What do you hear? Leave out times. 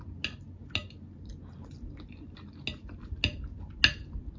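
Close-miked eating: a person chewing, with a dozen or so short, sharp mouth and cutlery clicks at irregular intervals.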